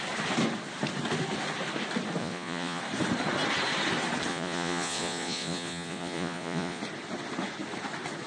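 Typhoon wind and driving rain: a loud, steady rushing noise that swells and eases in gusts, cutting off abruptly near the end.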